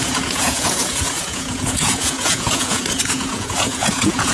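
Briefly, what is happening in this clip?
Ice-fishing gear being handled and packed into a sled: rustling of the shelter's fabric with scattered knocks and clicks of gear.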